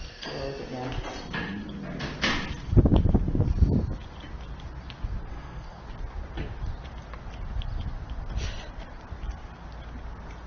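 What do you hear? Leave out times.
Footsteps and knocks of someone walking with a handheld camera.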